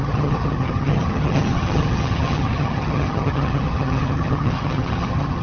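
Wind buffeting the microphone over the low rumble of bicycle tyres on an asphalt road, with a stronger gust about one and a half seconds in.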